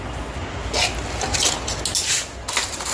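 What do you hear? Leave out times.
Scattered clicks, knocks and rustling from cables and plastic network equipment being handled and plugged in.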